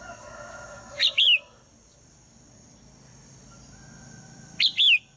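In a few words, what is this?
bulbul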